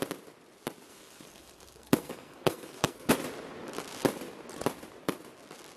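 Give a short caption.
Aerial fireworks display: shells bursting one after another in sharp bangs over a bed of crackling.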